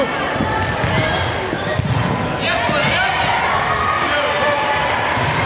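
Volleyball being struck during a rally in an echoing gym, with one sharp hit of the ball a little over one and a half seconds in, amid voices.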